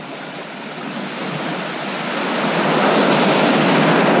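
Sea surf on a shingle beach: a wave builds over about four seconds to a peak near the end, then begins to ease.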